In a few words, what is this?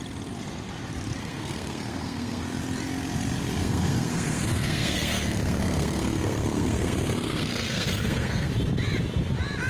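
pigeon flock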